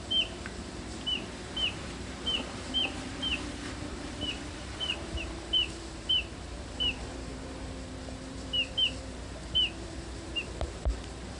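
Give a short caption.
Baby Dominique chicks peeping.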